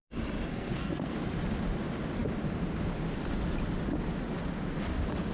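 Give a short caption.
Steady rushing noise of wind and rain on the microphone, with a few faint scattered knocks.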